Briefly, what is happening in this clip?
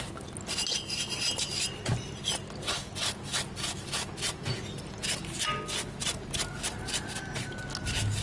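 Stiff bristle paint brush scrubbing the finned aluminium cylinder of a chainsaw in a basin of cleaning fluid: rapid scratchy back-and-forth strokes in bursts.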